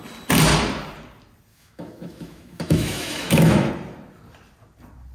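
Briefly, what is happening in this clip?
Handheld cordless drill/driver run in three short bursts, each ending in a sharp loud knock as it bottoms out.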